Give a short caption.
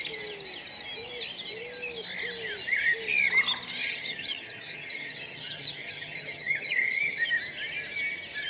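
Dawn chorus: many songbirds singing and chirping at once, a dense overlapping mix of trills and short calls.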